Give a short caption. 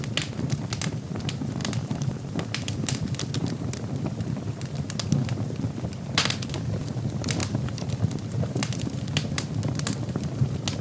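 Wood fire burning in a fireplace.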